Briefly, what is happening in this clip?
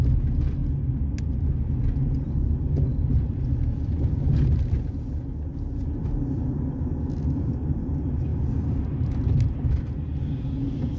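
Steady low rumble of a car driving, heard from inside its cabin: engine and tyre noise, with a few faint, brief clicks and knocks.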